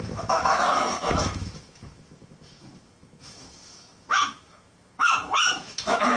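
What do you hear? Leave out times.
Dog barking: a few short barks.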